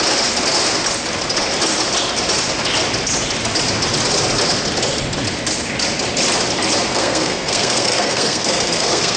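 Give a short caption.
Hail pelting the window glass and roof in a loud, unbroken clatter of countless rapid hits.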